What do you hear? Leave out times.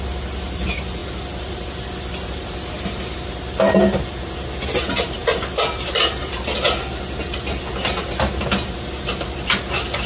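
Steady water from a kitchen tap.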